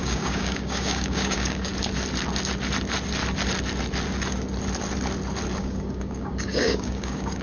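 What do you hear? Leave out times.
Disposable plastic gloves crinkling as hands press and roll kimbap of rice and seaweed on a plastic cutting board, with dense fine crackling throughout over a steady low hum.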